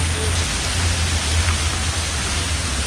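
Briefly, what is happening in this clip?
Steady rushing-water noise, an even hiss with no distinct events.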